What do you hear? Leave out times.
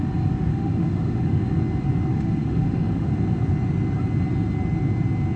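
Boeing 747-400's General Electric CF6 jet engines heard from inside the cabin, spooling up to takeoff thrust.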